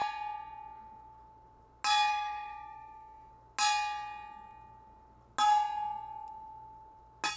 Sound effects > Objects / House appliances
METLImpt-Blue Snowball Microphone, CU Wellness Tumbler Nicholas Judy TDC
Metal impacts on a Wellness tumbler.
impact, Blue-Snowball